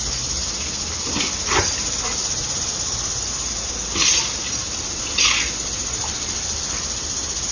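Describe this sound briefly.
Steady high-pitched insect drone, with a lawn sprinkler spraying water and a few short sharp sounds scattered through.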